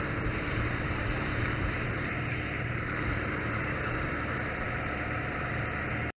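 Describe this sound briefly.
Steady rushing of a fire hose stream spraying water, with an engine running low underneath.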